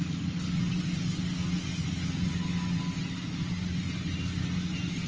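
Engine of a rice harvesting machine running steadily, a low even drone.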